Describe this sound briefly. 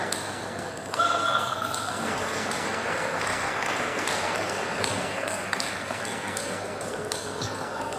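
Table tennis balls clicking off bats and tables in repeated rallies from several tables, over a steady murmur of voices.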